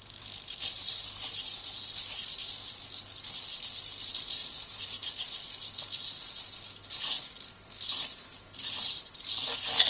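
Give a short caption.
Small hobby servos of an Arduino Nano stabilising mount whirring in short bursts as they follow the tilting of an ADXL345 accelerometer, over a steady low hum. The servos still jitter, which the builder has yet to damp out.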